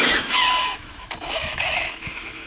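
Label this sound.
electric motor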